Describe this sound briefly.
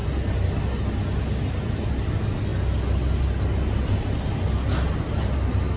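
Steady low rumble of outdoor ambience.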